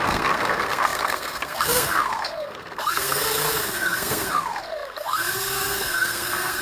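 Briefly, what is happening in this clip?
Two small electric motors on a model Twin Otter airplane give a steady high whine under loud rushing air in flight.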